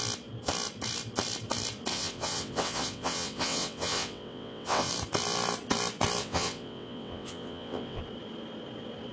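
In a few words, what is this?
TIG welder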